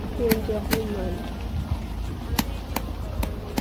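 Hammer strikes on a tent peg being driven into the ground: sharp knocks, a few in the first second and then a steady run about every half second in the second half.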